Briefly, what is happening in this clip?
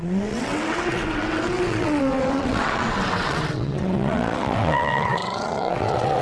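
Toyota Mark II drift car sliding sideways on loose, dusty asphalt, its engine revving up and dropping back again and again while the rear tyres squeal and skid.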